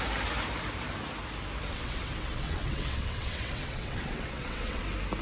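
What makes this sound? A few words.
car tyres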